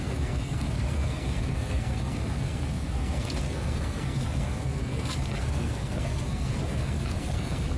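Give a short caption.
Steady wash of fast, choppy sea water against a rock seawall, with a constant low rumble and no single loud event.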